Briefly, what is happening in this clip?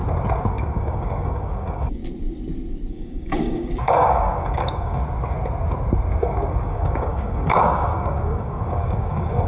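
Skateboard wheels rolling over a smooth stone floor in a steady rumble.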